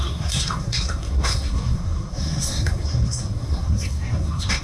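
Close-miked eating: wet mouth clicks, smacking and chewing as a person bites and chews fried food, with a cluster of crisp crackles near the end, over a steady low hum.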